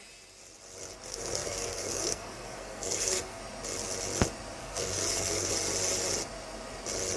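Hand-held engraving drill's burr grinding into an optical crystal glass bottle in short strokes: a hissing scratch that comes and goes about six times, the longest stroke lasting about a second and a half, with one sharp click about halfway through.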